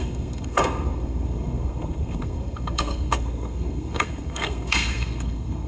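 Scattered light clicks and taps of a sheet-metal panel being handled and pressed into place against a metal housing, the sharpest about four and a half seconds in, over a faint low hum.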